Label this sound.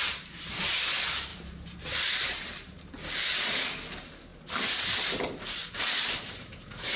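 broom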